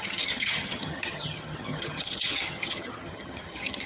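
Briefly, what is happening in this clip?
Kitchen knife peeling the papery skins from garlic cloves.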